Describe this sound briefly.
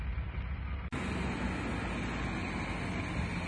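Wheel loader's diesel engine running under load as it drives and scoops sand.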